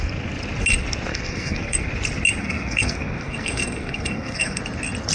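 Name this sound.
fishing net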